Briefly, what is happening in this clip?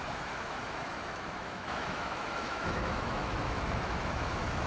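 Street traffic noise.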